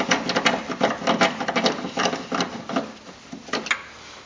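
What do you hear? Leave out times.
Socket ratchet on a long extension clicking rapidly as engine-mount bracket bolts are run in, not yet tightened.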